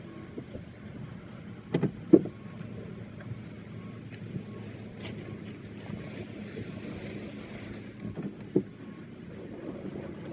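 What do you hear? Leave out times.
John Deere 9660 STS combine's six-cylinder diesel running steadily as it harvests corn, a constant drone with a steady hum. Several sharp clicks or knocks stand out above it.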